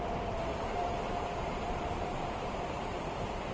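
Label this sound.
rumble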